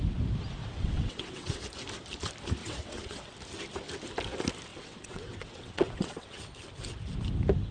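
Hands rubbing and pressing seasoning into raw mutton pieces on a steel tray, giving scattered wet slaps, taps and small clicks, a few sharper ones near the end. A low rumble, likely wind on the microphone, stops about half a second in.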